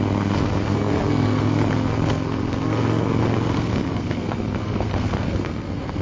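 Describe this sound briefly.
Motorcycle engine on the move, accelerating through the gears.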